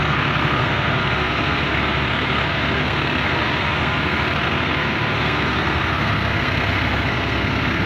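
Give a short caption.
New Holland 480 tractor's diesel engine running steadily under load as it drives a wheat thresher through its PTO shaft. Over it comes the thresher's continuous rushing whir as wheat sheaves are fed in.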